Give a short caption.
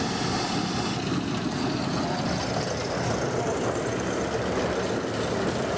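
Railway train running along the track: a steady rumble of wheels on rail.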